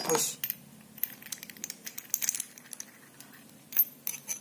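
Steel hole saw and drill arbor handled and fitted together by hand: scattered light metal clicks and clinks, with a louder clatter right at the start.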